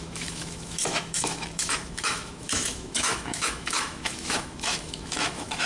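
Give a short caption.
Metal forks scraping and clicking against a plastic cutting board while shredding smoked pork butt.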